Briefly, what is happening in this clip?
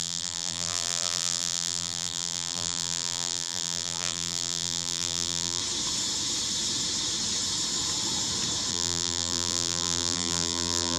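Steady high-pitched insect drone.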